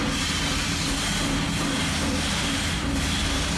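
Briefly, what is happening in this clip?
A steady low mechanical hum with an even hiss over it, unchanging throughout.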